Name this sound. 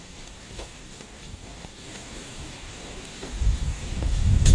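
chicken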